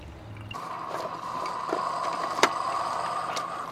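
Keurig single-cup coffee maker brewing, coffee streaming into a ceramic mug. A low hum stops about a second in, leaving a steady hiss of the brew finishing, with one sharp click past the middle.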